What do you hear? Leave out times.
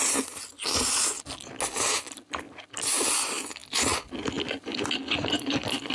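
Close-miked eating: noodles chewed and slurped.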